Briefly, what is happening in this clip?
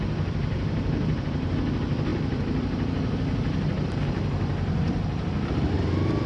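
Motorcycle engine running, its pitch rising and falling several times as it revs up and eases off.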